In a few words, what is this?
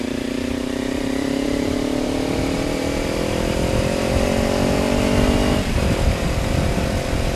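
motorcycle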